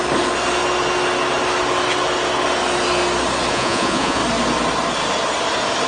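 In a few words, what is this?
machine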